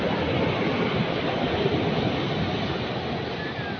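Ocean surf washing onto a beach, a steady rush that slowly fades, with a faint short chirp near the end.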